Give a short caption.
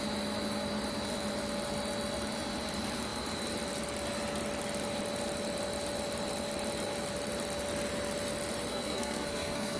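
Dry pet food extrusion line running: a steady machine drone from the extruder and its drive motors, a constant low hum with a thin high whine over it.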